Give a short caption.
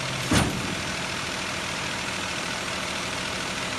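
Peterbilt 320 garbage truck's diesel engine idling steadily, with a handful of sharp knocks and bangs from carts and the loading gear.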